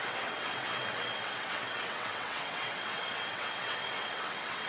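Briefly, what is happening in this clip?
Several electric model trains running round a layout: a steady whirr of motors and wheels on the track, with a thin high whine held throughout.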